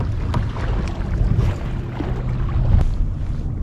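Kayak on the water: a steady low rumble of water and wind noise, with a few light knocks against the hull.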